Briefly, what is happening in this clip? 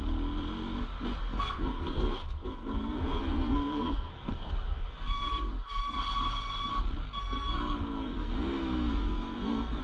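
Off-road racing motorcycle engines revving up and down over and over as the bikes ride the course, pitch rising and falling with each throttle blip and gear change.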